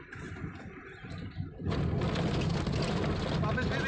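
Cabin noise of a Maruti 800 under way in third gear: small three-cylinder engine and tyre rumble. About two seconds in, the noise turns louder and harsher as the tyres run onto broken, patched road surface.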